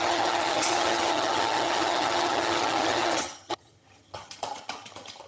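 Countertop blender motor running steadily as it purées onion, leek, ginger, garlic and spices in oil, then switched off about three seconds in; a few faint knocks follow.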